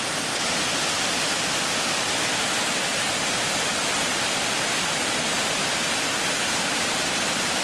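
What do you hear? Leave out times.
Krimml Waterfalls: a steady rushing roar of heavy falling water.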